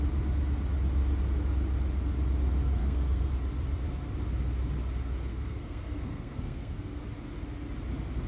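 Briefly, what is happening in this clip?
Trenitalia regional diesel multiple unit (MD 007) pulling out of the station.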